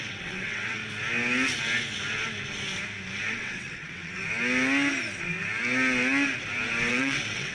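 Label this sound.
snowmobile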